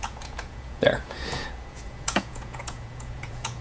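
Typing on a computer keyboard: a run of irregularly spaced keystrokes.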